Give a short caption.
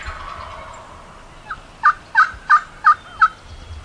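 Wild turkey gobblers gobbling, in three loud rattling bouts with fainter gobbling between them.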